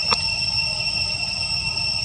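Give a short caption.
Insects droning steadily at a high, even pitch in two tones, with a few soft clicks scattered through.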